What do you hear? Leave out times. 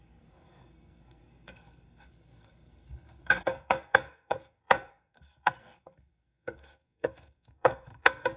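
Steel cleaver chopping cooked beef short rib on a wooden cutting board.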